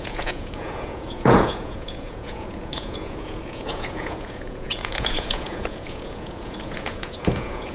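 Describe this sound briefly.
Handling noise from a power cord being unwound and straightened: a few sharp clacks and knocks of the plug and cable.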